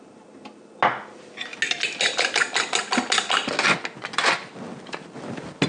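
A metal fork clinking against a glass mixing bowl while beating raw eggs, a quick run of sharp clinks after a single knock about half a second in.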